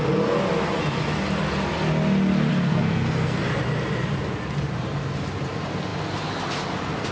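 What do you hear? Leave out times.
Road traffic noise: a steady engine hum with a few engines revving and passing.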